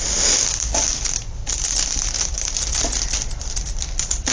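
Clear plastic bag crinkling and rustling in irregular crackles as hands handle the packaging.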